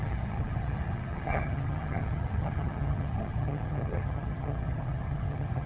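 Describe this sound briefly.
Dogs at play giving a few short, scattered barks and yips.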